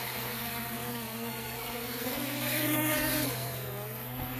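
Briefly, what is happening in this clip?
ZMR250 carbon-frame racing quadcopter's motors and propellers whining as it hovers and flies, the pitch wavering with throttle.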